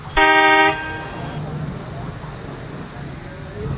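A vehicle horn honks once, about half a second long and steady in pitch, over a low background rumble.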